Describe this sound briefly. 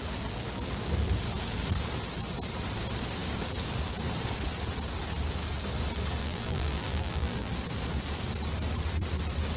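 Heavy rain beating on a car's roof and windscreen, heard from inside the moving car as a loud, steady hiss, with a low rumble of road and engine noise underneath.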